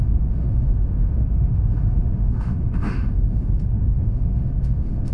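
Steady low rumble of a CRH high-speed train running along the line, heard from inside the passenger car, with a brief higher hiss about three seconds in.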